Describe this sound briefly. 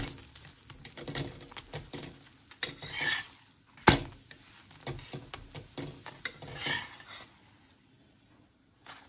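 Steel spatula clinking and scraping against a tawa as a stuffed paratha fries, over a light sizzle.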